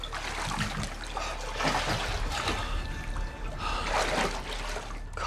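A man gasping hard for breath in a series of heavy breaths while wading chest-deep in water, with water splashing and trickling around him.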